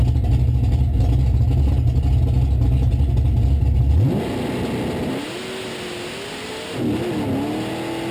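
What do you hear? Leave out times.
Big-tire drag car's engine heard from inside the cockpit, running with a heavy low rumble and rising and falling revs while staging.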